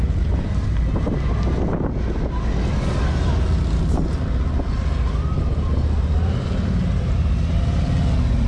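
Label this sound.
motorcycle engine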